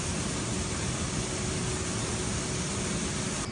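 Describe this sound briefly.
Loud, continuous industrial machinery noise in a grain mill, in several abruptly changing stretches.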